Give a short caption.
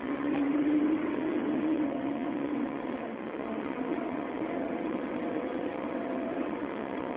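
Scania N113 double-decker bus's six-cylinder diesel engine running under load.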